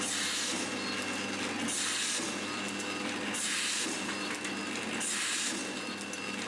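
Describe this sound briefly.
Automatic wire cut-strip-and-crimp machine running its cycle.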